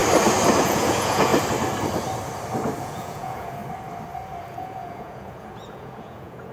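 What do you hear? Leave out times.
Tobu 60000 series electric train passing at speed.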